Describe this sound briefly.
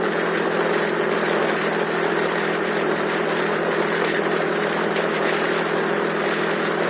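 Yamaha XTZ125's single-cylinder four-stroke engine running at a steady cruising speed, its pitch unchanging, under a steady rush of wind and road noise.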